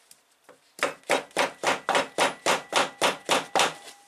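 A quick run of about a dozen hammer blows on wood, about four a second, starting about a second in.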